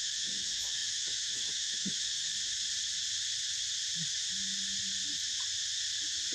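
Steady high drone of insects in the surrounding vegetation, with a low hoot repeating about every two seconds.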